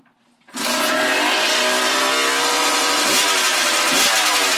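Kawasaki KX100's single-cylinder two-stroke engine firing up about a second in on choke, then running loud with two quick blips of the throttle. It runs without a silencer.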